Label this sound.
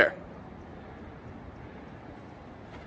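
voice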